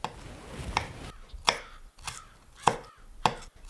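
Chef's knife chopping vegetables on a wooden cutting board: about seven sharp, evenly paced knocks, a little more than one a second.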